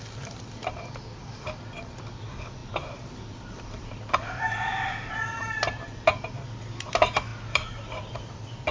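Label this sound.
rooster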